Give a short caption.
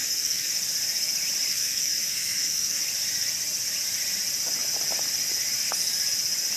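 Insects singing.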